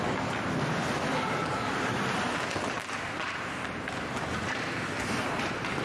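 Ice hockey rink sound during play: a steady hiss of skates on the ice and arena noise, dotted with sharp clicks of sticks and puck, with one louder crack about two and a half seconds in.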